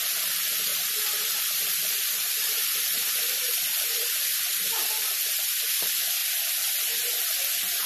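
Marinated chicken tikka skewers sizzling steadily on a hot ridged grill pan over medium-high heat, with a short break near the end.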